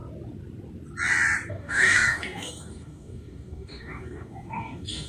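A crow cawing twice, two harsh caws a little under a second apart, followed by a few faint scattered chirps.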